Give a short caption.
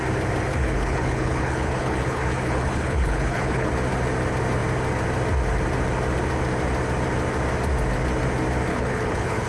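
Steady drone of a Cessna 172R's four-cylinder Lycoming IO-360 engine and propeller in flight, heard inside the cabin.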